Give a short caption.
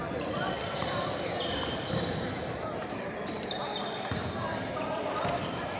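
Basketball game on a hardwood court: the ball bouncing as it is dribbled, and sneakers squeaking briefly and often as players move, over a mix of voices.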